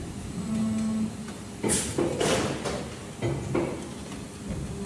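Hydraulic injection moulding machine cycling during a mould trial: the mould opens and closes, with short steady pump hums that change pitch from stage to stage. Several sharp metallic clanks come about one and a half to three and a half seconds in, the loudest near the middle, while the mould stands open.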